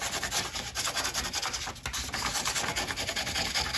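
Pencil scribbling back and forth on paper laid over a phone case to take a rubbing of its outline: a faint, scratchy rubbing of quick, repeated strokes.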